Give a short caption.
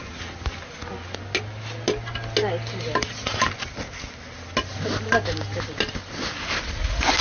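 Scattered sharp knocks and clinks at an irregular pace, with faint voices in the background.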